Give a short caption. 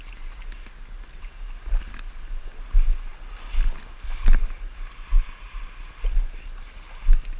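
Water splashing and sloshing unevenly as someone wades through shallow river water over stones.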